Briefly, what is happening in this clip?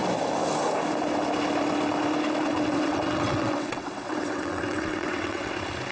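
An engine running.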